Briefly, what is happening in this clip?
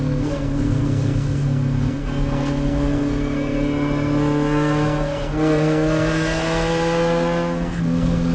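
Spec Miata race car's four-cylinder engine, heard from inside the cockpit, running hard at high revs under racing load.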